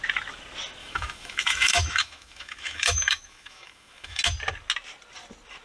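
Hand staple gun firing staples into a log: four sharp metallic snaps, the first about one and a half seconds in and the rest a second or so apart, with fainter clicks of handling between them.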